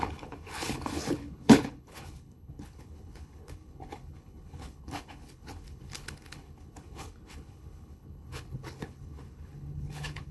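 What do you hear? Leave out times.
Small cardboard boxes being opened by hand: flaps pulled and creased, with paper packing crinkling and tearing. Irregular sharp knocks and taps of cardboard and ceramic dishware against a wooden floor run through it.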